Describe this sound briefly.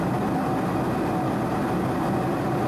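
Cabin noise inside a Boeing 747-400 in flight, heard from a window seat beside the wing: an even, unbroken rush of airflow over the fuselage and the drone of its General Electric CF6-80C2 turbofans, with a steady whine running over it.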